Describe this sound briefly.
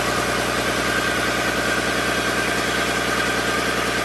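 A freshly overhauled Komatsu PC200 excavator's turbocharged diesel engine, on its first test run.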